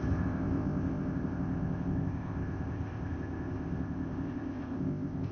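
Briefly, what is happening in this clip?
Bus engine heard on board, pulling hard through its automatic gears.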